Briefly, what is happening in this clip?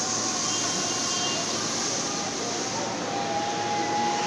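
Ex-JR Nambu Line 205 series electric commuter train pulling out, its cars rolling past with a steady running noise.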